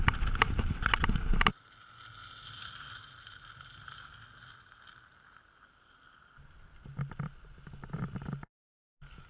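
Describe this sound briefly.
Action-camera audio from mountain bikes riding forest trails: wind buffeting the microphone and the rattle and clatter of the bike over gravel and wooden boardwalk planks.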